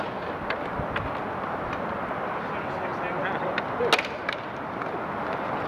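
Inline skate wheels rolling on an outdoor roller hockey court, with sharp clacks of sticks and puck, the loudest about three and a half seconds in.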